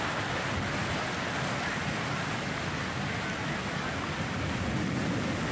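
Rough sea surging over the shore, with seawater rushing and churning across flooded land in a steady wash of noise. This is coastal flooding by the sea.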